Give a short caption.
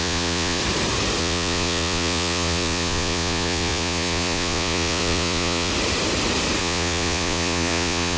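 Flood water rushing out through the opened gates of a dam spillway and crashing into the river below: a loud, steady rush of water.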